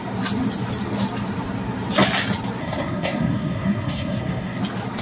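Aluminium foil crinkling and metal kitchen tongs clicking as a pressed slice of green plantain is unwrapped from the foil and lifted out: faint scattered crackles and ticks, the loudest a little over two seconds in.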